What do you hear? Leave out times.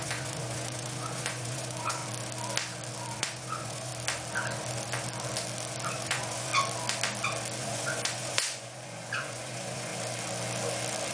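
Hand-cranked Wimshurst machine running with a steady whir from its spinning disks and light ticking, while long sparks snap across the gap between its discharge spheres.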